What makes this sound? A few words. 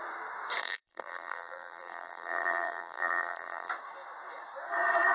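cricket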